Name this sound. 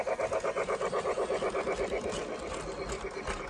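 toy train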